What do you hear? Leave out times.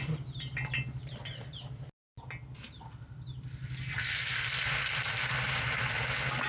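A metal spatula scrapes and taps a black iron pan as it spreads heating oil.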